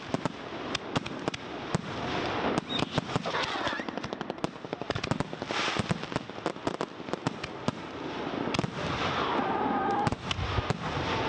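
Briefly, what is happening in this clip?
Fireworks barrage.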